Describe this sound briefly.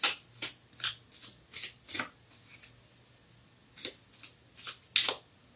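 Tarot cards being shuffled by hand.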